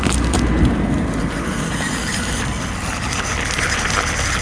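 Panda Hobby Tetra X2 1/18 mini RC crawler running on its electric motor and gears as it crawls over loose rocks, with a few sharp clicks of stones in the first second. Wind on the microphone adds a steady low rumble.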